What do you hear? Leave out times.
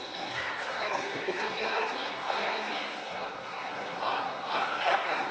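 Indistinct voices echoing through a large sports hall.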